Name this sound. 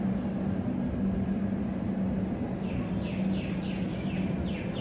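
ambience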